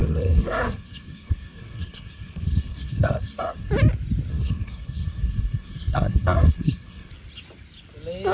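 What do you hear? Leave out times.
Baby macaque crying in short, high-pitched whimpering calls, repeated over and over, with a low rumble underneath.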